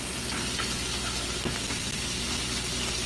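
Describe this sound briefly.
Squash and onion sizzling as they fry in a stainless steel skillet: a steady hiss.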